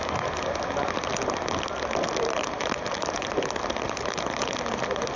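Rain patter close to the microphone: a dense run of irregular sharp ticks over a steady hiss, with faint distant shouts from players on the pitch.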